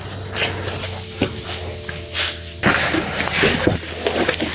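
Footsteps and scuffs of a person climbing up in a cramped room, with irregular knocks and rustling of clothes and gear, busier in the second half.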